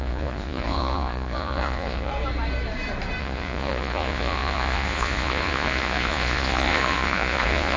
Xinyi Road - Cries of protest
Protest against the government, A noncommissioned officer's death, More than 200,000 people live events, Sony PCM D50 + Soundman OKM II